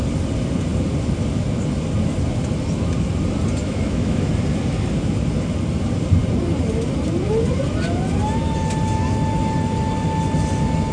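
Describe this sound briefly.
Steady low rumble of airflow and engine noise inside the cabin of an Airbus A380-861 on its descent.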